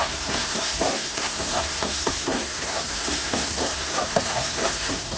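Tofu cubes with chopped garlic and ginger sizzling in hot oil in a nonstick wok, stir-fried with a wooden spatula that scrapes and knocks against the pan many times.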